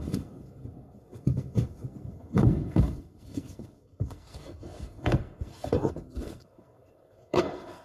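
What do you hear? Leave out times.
Hands working a plastic wheel-arch liner and its clips into place: irregular knocks, taps and rubbing.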